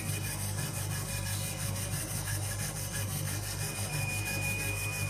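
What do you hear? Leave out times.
Laser engraving machine running with a rotary chuck turning a glass wine bottle under the moving laser head.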